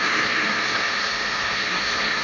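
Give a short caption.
Steady rushing road and wind noise of a vehicle driving along at a constant speed.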